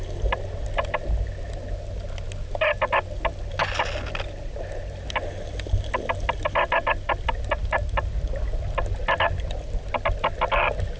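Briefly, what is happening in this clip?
Underwater sound: a steady low rumble of water moving against the camera, broken now and then by short trains of rapid clicks.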